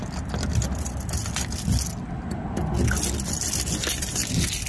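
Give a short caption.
A large bunch of keys on a chain jangling as keys are tried in a door's knob lock and deadbolt.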